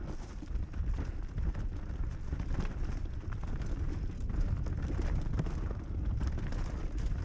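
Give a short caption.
Wind buffeting the action-camera microphone over the constant rattle and clatter of an enduro mountain bike descending a rocky trail at speed, with many small knocks as the tyres and frame hit stones.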